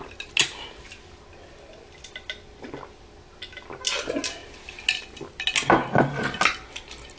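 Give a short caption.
A metal fork scraping and clinking against a ceramic dinner plate.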